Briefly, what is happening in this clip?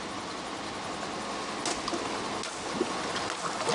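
A car tyre rolling slowly onto a row of water balloons.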